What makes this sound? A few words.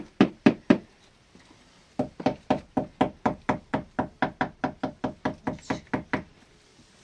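hammer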